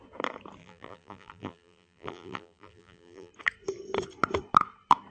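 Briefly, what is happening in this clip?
Person eating chicken biryani by hand: a steady run of irregular chewing, biting and crunching sounds with mouth smacks.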